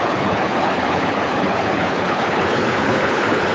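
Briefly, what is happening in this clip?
Steady rush of a shallow creek running over stones.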